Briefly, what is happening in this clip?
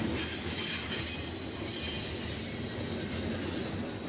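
Double-stack intermodal well cars rolling past: a steady rumble of steel wheels on rail, with high-pitched wheel squeal rising and fading over it.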